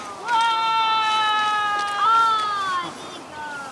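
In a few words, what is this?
cry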